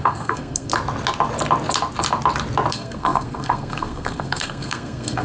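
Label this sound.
spoon and bowl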